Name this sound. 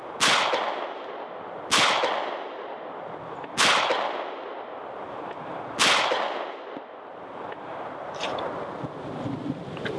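pistol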